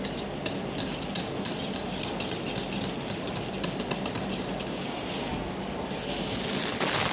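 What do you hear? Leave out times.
Wire whisk stirring ice cream mix in a stainless steel pot: quick, irregular clicks and scrapes of the wires against the metal.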